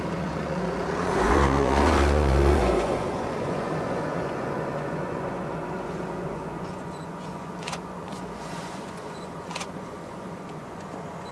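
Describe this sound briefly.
A motor vehicle's engine running with a steady low hum.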